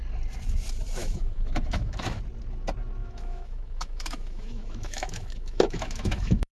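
Inside a stopped car: a steady low rumble of the car running, with scattered light ticks and knocks in the cabin. The sound cuts off abruptly near the end.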